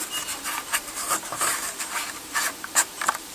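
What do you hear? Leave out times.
Small iron parts holding a freshly magnetized magnet handled and turned over in the hands: a string of irregular light scrapes and clicks of metal against metal and skin.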